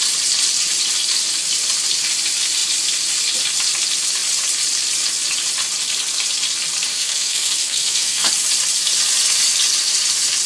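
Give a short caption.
Korean abalone frying shell-side down in hot oil in a small pan over a high gas flame: a steady sizzle with a few faint pops.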